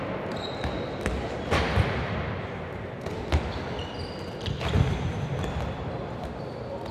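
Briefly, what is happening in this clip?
Handballs bouncing on a sports-hall court and players diving and landing on the floor, with short high shoe squeaks and indistinct voices. Several sharp impacts.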